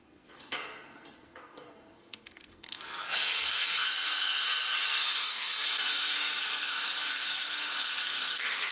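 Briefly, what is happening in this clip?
Power drill boring a hole through a steel plate on a square steel-tube frame.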